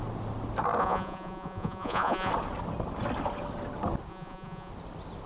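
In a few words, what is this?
boat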